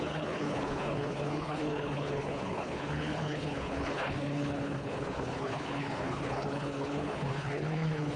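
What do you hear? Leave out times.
Vacuum cleaner running steadily, its motor hum dipping and recovering in pitch a few times.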